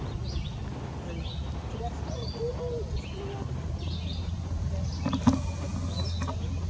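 Birds giving short, scattered high chirps over a steady low outdoor rumble. A sharp knock comes a little past halfway.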